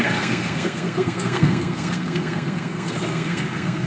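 Boat engine idling with a steady low hum, over the wash of sea water against the hull.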